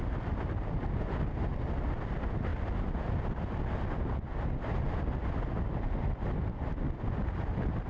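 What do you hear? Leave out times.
Steady rush of wind buffeting a camera microphone on a motorcycle at highway speed, mixed with the motorcycle's engine and tyre noise on the road.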